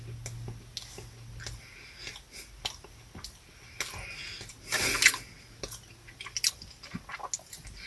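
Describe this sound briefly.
A person faintly chewing a bite of a pretzel-crust Pop-Tart, with small scattered crunches and mouth clicks.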